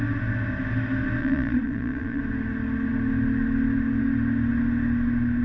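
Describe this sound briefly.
Car engine heard from inside the cabin under hard acceleration.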